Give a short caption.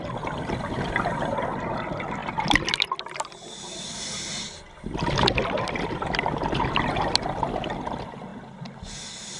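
Scuba diver breathing through a regulator underwater.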